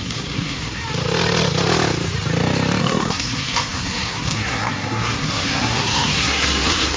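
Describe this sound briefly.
Off-road motorcycle engines revving up and down in repeated bursts as the bikes crawl and climb over a rocky obstacle section, with people's voices mixed in.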